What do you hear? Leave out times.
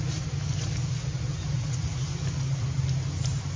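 A steady low rumble, with a few faint light ticks above it.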